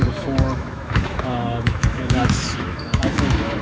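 Basketballs bouncing on a court: an irregular run of sharp thuds, several a second, under voices talking.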